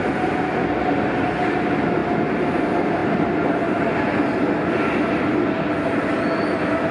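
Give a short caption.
Running noise inside a Berlin U-Bahn G1/E subway car travelling through the tunnel: a steady rumble with a whine on top.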